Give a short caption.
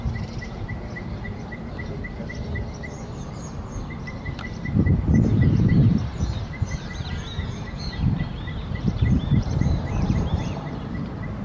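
Outdoor birdsong: scattered chirps, with one high note repeated rapidly and evenly for most of the time.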